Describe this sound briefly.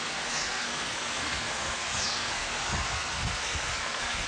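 Steady, even hiss of rain.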